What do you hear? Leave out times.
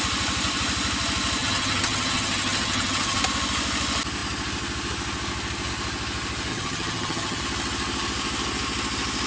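Sawmill band saw running with a steady, engine-like hum.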